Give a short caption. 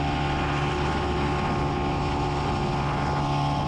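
Outboard motor running steadily at cruising speed, pushing a small boat along, with the rush of wind and water.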